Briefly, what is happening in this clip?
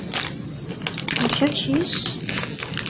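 Plastic Doritos chip bags crinkling again and again as hands pick through and handle them, with brief snatches of voice in between.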